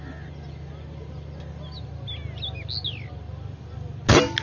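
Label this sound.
air rifle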